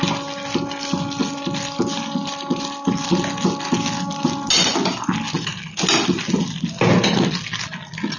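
Steel spoon stirring and scraping minced chicken with peas in a metal pan while it is fried down, with three sharp knocks of the spoon against the pan about halfway through and later, the first the loudest.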